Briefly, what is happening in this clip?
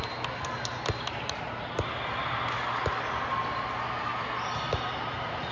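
Volleyballs being struck and bouncing on a hard court floor: about seven sharp thumps at irregular intervals.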